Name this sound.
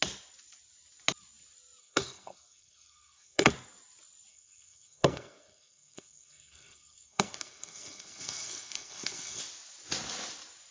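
wood chopping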